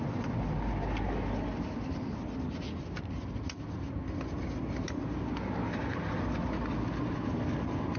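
A wheel brush scrubbing the foam-covered spokes of a Porsche alloy wheel coated in wheel cleaner, with a few sharp taps of the brush against the wheel, over a steady low rumble.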